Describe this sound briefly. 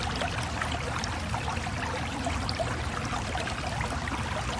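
A shallow stream trickling over rocks and gravel, a steady rush of water with no pauses.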